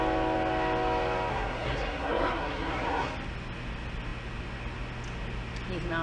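A long, steady horn tone of several pitches sounding together, held for about four seconds and cutting off about three and a half seconds in.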